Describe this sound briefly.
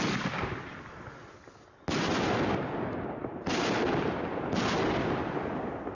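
Aerial firework shells bursting.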